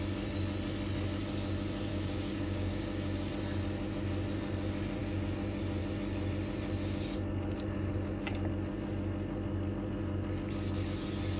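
Steady low electrical hum over a constant hiss, with a couple of faint ticks.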